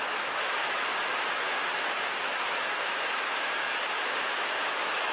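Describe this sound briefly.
Heavy rain falling steadily, a dense even hiss, with runoff pouring off a metal roof edge.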